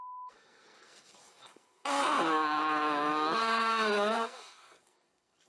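A steady test-tone beep for half a second with the colour bars, then about two seconds in a loud honking nose-blow into a tissue lasting about two and a half seconds, stepping down in pitch partway through.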